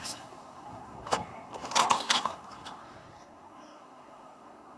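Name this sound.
fire steel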